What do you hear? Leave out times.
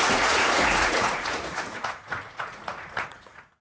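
Audience applauding.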